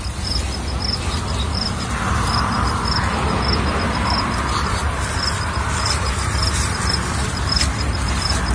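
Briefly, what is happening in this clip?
An insect chirping in a steady run of evenly spaced, high-pitched pulses, over a low steady rumble.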